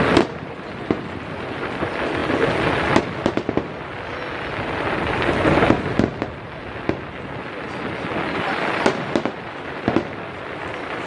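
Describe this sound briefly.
Aerial fireworks shells bursting.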